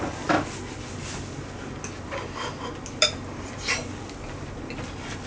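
Spoons clinking and scraping against ceramic bowls as several people eat fried rice: a few short, scattered clinks, the sharpest a little past the middle.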